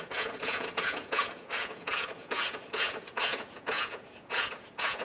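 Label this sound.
ratchet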